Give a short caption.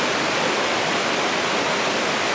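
Steady, even rush of flowing water, like a nearby creek or cascade, running without a break.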